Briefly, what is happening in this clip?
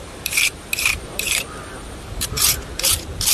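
A steel knife blade drawn repeatedly across a rock to sharpen it.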